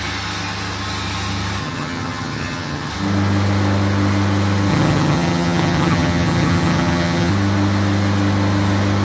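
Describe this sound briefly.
Belt grinder running with a steady motor hum.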